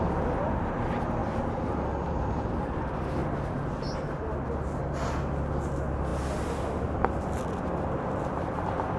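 Steady city street background: a low hum of traffic and idling vehicles, a little stronger in the middle, with one sharp click near the end.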